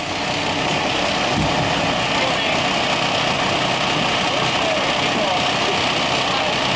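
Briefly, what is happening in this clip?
A school bus's diesel engine running, with faint voices, on the soundtrack of an old home videotape.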